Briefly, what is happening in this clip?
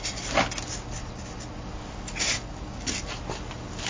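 Foam blocks and a Sharpie held in a scrap-foam jig being handled on a workbench.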